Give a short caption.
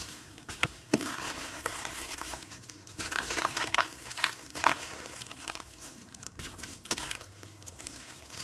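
Soaked red clay slab crumbled by hand: irregular gritty crackling and crunching with sharp snaps, as wet crumbs and lumps drop into a basin of foamy water.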